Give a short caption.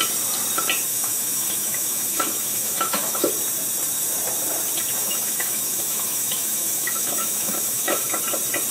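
A thin stream of water running from a kitchen tap into a stainless steel sink.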